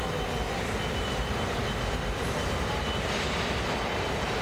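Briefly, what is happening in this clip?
New York City subway train running through a station: a steady rumble of wheels on rail, with a faint high-pitched whine that comes and goes.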